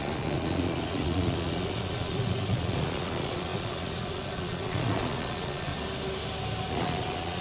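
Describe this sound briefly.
Roboze industrial 3D printer running while it prints a PEEK part: a steady machine hum with a high whine, its motor tones changing pitch a couple of times as the print head moves.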